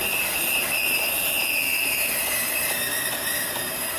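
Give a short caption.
Valve refacing machine's grinding wheel cutting the face of a Toyota 4A engine valve: a high-pitched squealing whine over a hiss.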